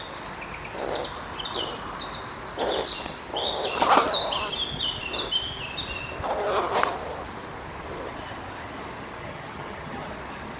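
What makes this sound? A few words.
songbird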